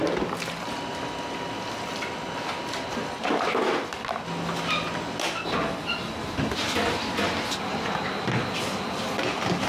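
Plastic food-storage containers being handled and stacked, giving scattered knocks and clacks of hollow plastic, the loudest about three seconds in, over a faint steady hum.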